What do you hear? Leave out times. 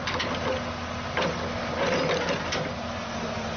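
Komatsu PC200 hydraulic excavator's diesel engine running steadily, its note stepping up and down as the hydraulics take load.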